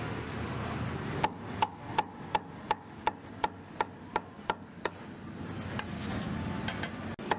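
Cleaver chopping pork belly on a wooden chopping block: a quick, even run of about a dozen sharp knocks, around three a second, starting about a second in, then a few more near the end.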